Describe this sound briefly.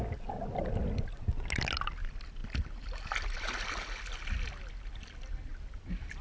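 Underwater sound during a spearfishing ascent.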